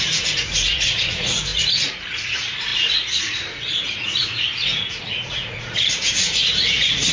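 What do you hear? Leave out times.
A flock of budgerigars chattering, with many quick high chirps overlapping without a break.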